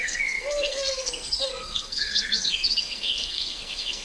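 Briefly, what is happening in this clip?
A chorus of many birds: dense high chirps and trills throughout.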